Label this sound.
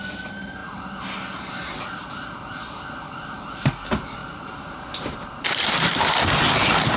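spoon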